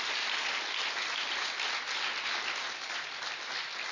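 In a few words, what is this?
applause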